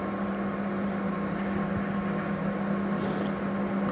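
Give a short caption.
Steady electrical hum with a low hiss underneath: the background noise of the recording setup, with nothing else happening.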